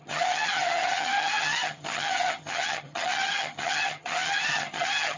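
Hand-held electric drill worked in a cylinder bore of a six-cylinder diesel engine block. It runs once for about a second and a half, then in about seven short trigger bursts, its motor whine sagging and picking up again with each one.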